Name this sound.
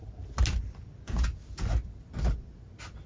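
handling noise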